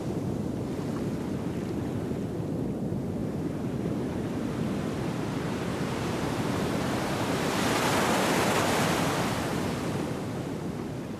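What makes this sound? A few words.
ocean waves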